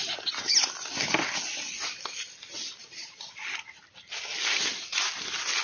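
Dry leaf litter rustling and crackling irregularly under a puppy's and a dog's paws as they walk about.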